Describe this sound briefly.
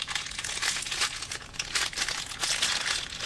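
Crinkly packaging being handled and opened by hand, in two long spells of crackling with small clicks and quieter handling between: a replacement video-deck reel spool being unwrapped.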